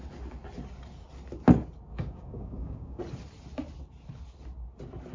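Sunglasses packaging being opened and handled by hand: faint rustling with a few light knocks, and one sharp knock just under two seconds in.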